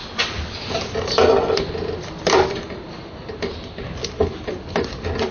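A few scattered knocks and clatters of objects being handled, with two louder knocks about one and a half and two and a half seconds in.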